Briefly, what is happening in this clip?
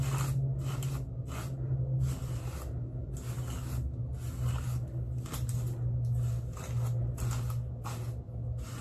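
Paddle hairbrush pulled through long hair: repeated, irregular scratchy brushing strokes, over a steady low hum.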